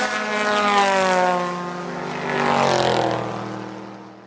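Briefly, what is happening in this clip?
A sustained droning tone with many overtones, sliding slowly down in pitch and swelling a few times as it fades out.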